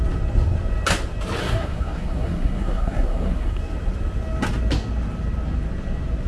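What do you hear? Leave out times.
Inside an airport jet bridge and walkway: a steady low rumble under a faint steady hum.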